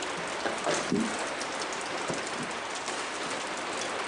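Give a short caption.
Steady rain hiss.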